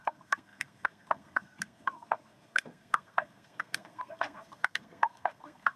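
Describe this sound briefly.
Mouth percussion through a handheld megaphone.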